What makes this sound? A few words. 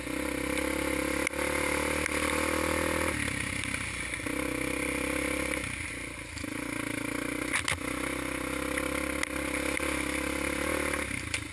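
ATV engine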